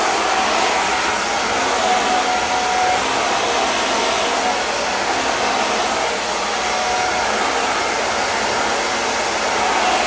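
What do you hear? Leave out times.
Handheld hair dryer running steadily, a rush of blown air with a steady motor whine, being used with a brush to blow-dry hair straight.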